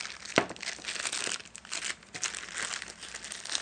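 Clear plastic bag crinkling and crackling irregularly as hands pull and twist it to get it open, with one sharper crack about half a second in.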